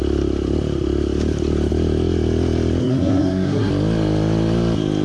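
Dirt bike engine running as the bike rides a rough dirt trail, its pitch rising steadily over a couple of seconds before dropping briefly near the end.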